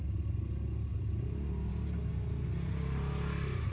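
Side-by-side UTV engine heard from inside the cab, running and revving up, its pitch rising then holding. A rush of hissing noise swells about halfway through and fades near the end.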